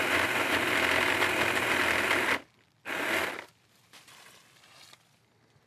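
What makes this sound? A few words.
pole saw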